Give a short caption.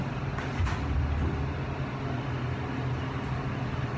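Elevator cab running between floors with a steady low mechanical hum.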